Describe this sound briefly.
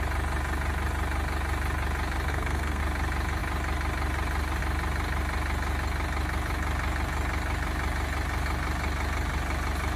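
Indo Farm 3065 DI tractor's diesel engine running steadily at low revs while the tractor creeps forward in its slowest gear, with both low ranges engaged.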